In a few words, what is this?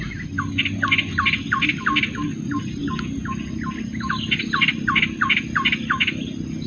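bird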